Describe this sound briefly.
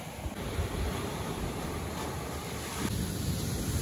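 Ocean surf breaking and washing up a sandy beach, with wind buffeting the microphone. The level jumps abruptly a few times.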